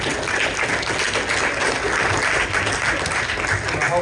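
Congregation applauding, many hands clapping together.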